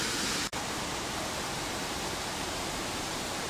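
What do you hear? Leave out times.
Steady rush of a small waterfall cascading over rock ledges into a creek pool, broken by a couple of brief gaps.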